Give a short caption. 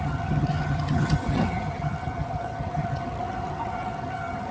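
A steady high-pitched warning tone sounds throughout.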